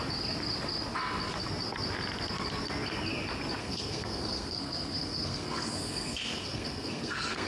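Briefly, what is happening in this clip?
Steady high-pitched insect chorus with a fast, even pulsing trill, broken by a few sharp clicks and some brief faint chirps.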